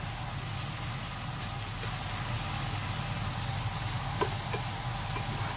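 Skate wing and sliced red onion sizzling in oil in a frying pan, over a steady low hum, with a couple of light clicks about four and a half seconds in.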